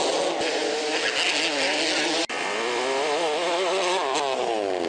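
Racing quad bike (ATV) engines revving, the pitch climbing and falling quickly. The sound breaks off abruptly about two seconds in, then resumes with an engine revving up and down repeatedly.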